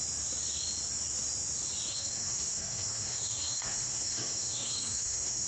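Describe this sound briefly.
Steady high-pitched insect drone.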